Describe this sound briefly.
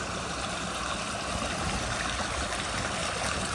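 Ford Fiesta hatchback wading slowly through deep floodwater: steady rushing and sloshing of water pushed around its body and wheels, over the low hum of its engine.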